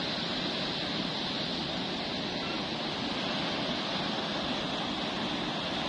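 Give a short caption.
Ocean surf breaking and washing up a sandy beach in a steady, unbroken rush of white water.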